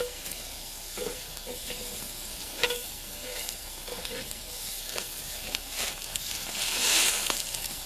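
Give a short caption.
Food sizzling faintly on a grate over a campfire, a steady hiss with occasional sharp clicks of metal tongs.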